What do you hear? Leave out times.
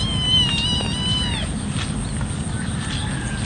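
Cats meowing now and then over steady low background noise.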